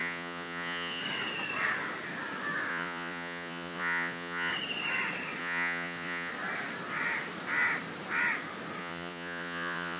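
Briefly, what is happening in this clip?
Crows cawing over and over.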